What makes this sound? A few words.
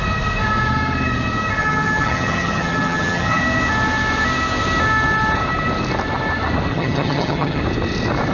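ambulance siren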